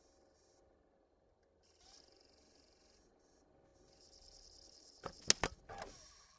20180422 Optical disc drive
CD, close, DVD, DVD-drive, onesoundperday2018, open, optical-media